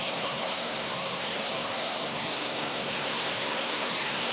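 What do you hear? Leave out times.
Steady rushing of several small waterfalls pouring into a rock pool.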